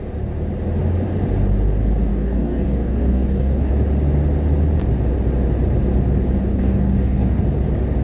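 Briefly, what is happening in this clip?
Car driving along city streets, a steady low engine and road rumble.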